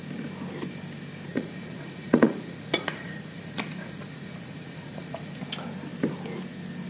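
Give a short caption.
Metal spoon clinking and scraping against a ceramic bowl of semolina porridge as it is scooped and eaten: about a dozen sharp clinks at irregular intervals.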